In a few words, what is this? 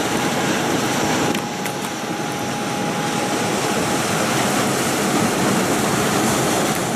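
wind and water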